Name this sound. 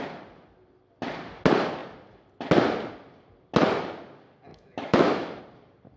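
fireworks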